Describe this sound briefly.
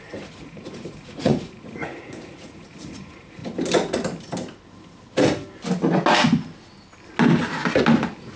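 A pipe slice being turned round a 15 mm copper water pipe, with faint repeated scraping and light clicks as it cuts.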